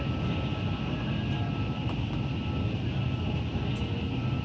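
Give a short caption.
Steady low mechanical hum of a big-box store's building machinery, such as ventilation and refrigeration, with a faint high steady tone over it.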